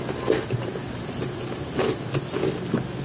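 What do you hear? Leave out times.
Close-up eating sounds: chewing and lip-smacking on rice, jackfruit stew and fried salted fish eaten by hand.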